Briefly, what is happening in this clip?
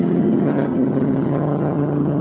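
Several GT and touring race cars passing one after another at speed, their engines revving up and down through gear changes.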